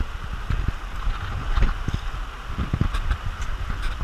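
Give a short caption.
Footsteps and a dog's paws on a dirt trail strewn with dry leaves: irregular scuffs and knocks over the steady rush of a creek.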